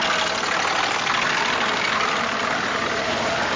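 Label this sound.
wood chipper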